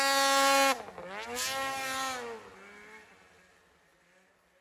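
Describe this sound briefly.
Ski-Doo 600RS race snowmobile's two-stroke engine.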